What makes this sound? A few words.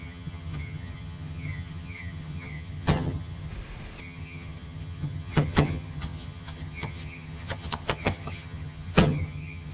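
car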